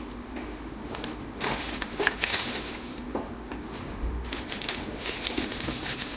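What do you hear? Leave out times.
Rustling and crinkling of rust-protection paper as a pair of hand-forged steel scissors is unwrapped, with scattered light clicks and knocks of the scissors being handled.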